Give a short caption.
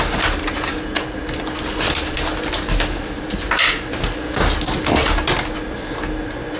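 Irregular plastic clicks and snaps as a replacement keyboard is pressed down into an HP Pavilion 15 laptop's top case, its edges and retaining tabs being pushed into place.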